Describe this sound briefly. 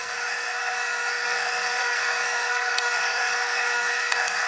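Disc sander sanding the inside edges of a cut PVC pipe clip that fits a golf ball too tightly. There are short sanding passes.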